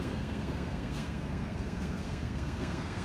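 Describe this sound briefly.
Steady running noise of a passenger vehicle in motion, heard from inside.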